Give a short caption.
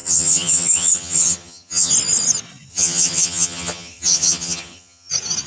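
Cuckoo chick begging for food from its foster parent.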